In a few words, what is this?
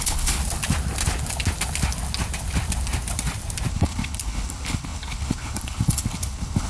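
horse hooves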